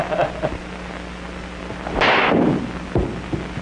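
A baseball striking a pane of shatterproof plate glass: one loud crash about two seconds in, the glass cracking but not shattering, followed by a short knock about a second later.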